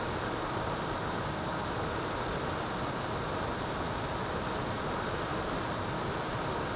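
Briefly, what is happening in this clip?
Steady rush of airflow and wind on the microphone of an FPV Penguin model airplane's onboard camera in flight, with a faint steady hum from its electric motor and propeller.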